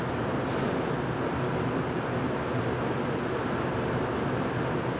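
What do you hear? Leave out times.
Steady hum and hiss of a Montreal Metro train standing at the platform with its on-board equipment running.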